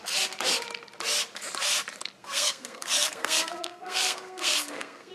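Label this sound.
spray bottle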